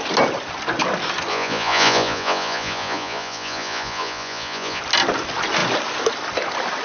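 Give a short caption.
Water sloshing against a boat.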